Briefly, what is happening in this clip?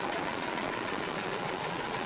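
Steam locomotive at a station giving off a steady, loud hiss of escaping steam.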